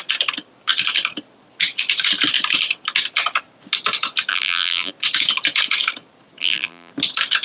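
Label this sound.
keyboard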